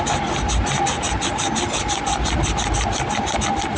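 Wax crayon scratching across paper in quick, repeated back-and-forth strokes as a small patch is coloured in red. The crayon is a Doms wax crayon.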